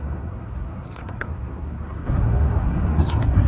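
Camera taking photos twice: a short high autofocus beep followed by sharp shutter clicks, about a second in and again near the end. A louder low rumble sets in a little past halfway.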